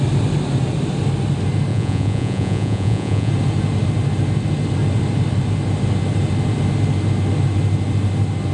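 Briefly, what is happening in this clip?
Cabin drone of an ATR 42-500's Pratt & Whitney PW127 turboprops and six-blade propellers in the climb: a steady low hum with propeller tones.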